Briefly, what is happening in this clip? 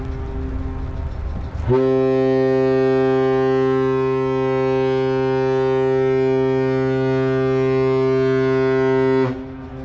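Ship's whistle of the Japan Maritime Self-Defense Force training support ship Kurobe sounding a long blast on leaving port.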